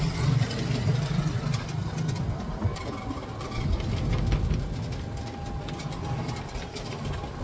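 Ride noise inside the cabin of a moving Mayuri electric cargo three-wheeler (battery-driven, no engine): a steady low rumble from the tyres and chassis on the road, with a few light rattles.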